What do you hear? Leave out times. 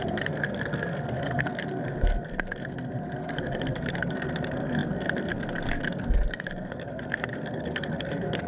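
Steady motor hum and hiss heard underwater, with a thin steady whine through it and a few soft low knocks.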